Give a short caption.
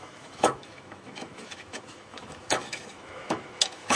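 Irregular metallic clicks, taps and light knocks of small metal parts being handled: a bolt and the bracket of a VW Mk2 rear brake proportioning valve being worked into place by hand against its mounting plate, a fiddly fit.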